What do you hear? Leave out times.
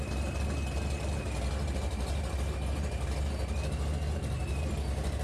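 Drag race cars at the starting line.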